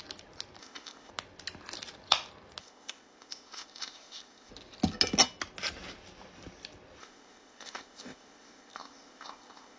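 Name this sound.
eating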